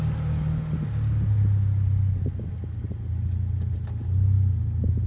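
Acura TSX's 2.4-litre four-cylinder engine and exhaust as the car pulls away from the curb and drives off, a low steady rumble that dips briefly about midway.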